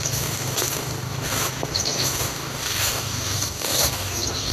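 A small bird calling in short, quick runs of high chirps, heard about two seconds in and again near the end, over faint outdoor background noise.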